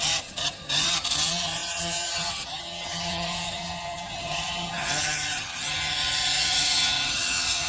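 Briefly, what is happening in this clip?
Small motocross bike engines revving, a buzzing note that repeatedly rises and falls with the throttle.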